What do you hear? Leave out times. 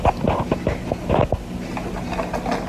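Light handling noise: scattered small clicks and taps.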